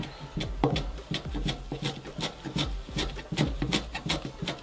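Fresh parsley being chopped with a wide-bladed kitchen knife on a plastic cutting board: a steady run of sharp knocks, about four a second, each a thud of the blade through the leaves onto the board.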